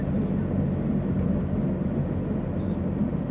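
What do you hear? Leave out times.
Steady low drone of a car's engine and tyre noise on the road, heard from inside the moving car.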